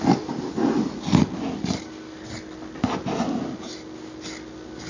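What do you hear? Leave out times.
Scissors snipping through a double layer of cotton batting.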